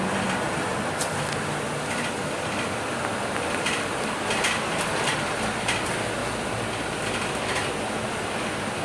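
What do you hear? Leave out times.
Scania K310UB city bus heard from inside.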